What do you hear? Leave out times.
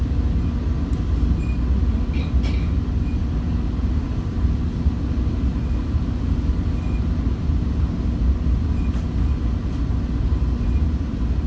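Commuter train running along the track, heard from inside a passenger coach: a steady low rumble of wheels on rail.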